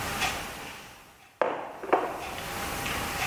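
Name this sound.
ticking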